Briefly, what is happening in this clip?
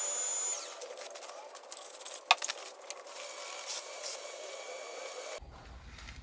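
Laguna Revo wood lathe running with a steady high whine, an abrasive pad hissing against the spinning maple and purpleheart ornament.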